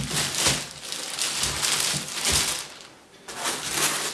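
Packaging being handled while parts are taken out of a box: rustling and crinkling, with a few dull knocks in the first couple of seconds and a short pause about three seconds in.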